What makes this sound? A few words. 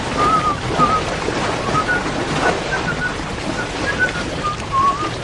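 whistling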